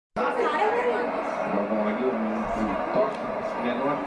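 Several voices talking over one another in unintelligible chatter, beginning abruptly about a third of a second in.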